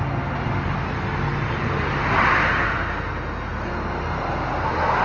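Car engine running at idle, a steady low hum, with a rush of road or wind noise that swells and fades about halfway through and rises again near the end.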